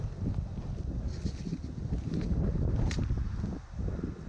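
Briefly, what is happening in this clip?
Wind buffeting the microphone as a continuous uneven low rumble.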